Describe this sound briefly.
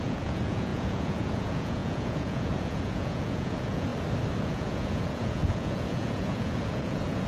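Athirappilly waterfall and the Chalakudy river in full flood: a steady, loud rush of muddy floodwater.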